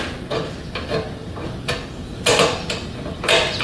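Light, irregular clicks and taps of small hardware being handled: plastic washers and a nut being fitted onto a quarter-inch all-thread bolt at a motorcycle's engine stay and frame. There are about six clicks, the loudest about two and a half and three and a half seconds in.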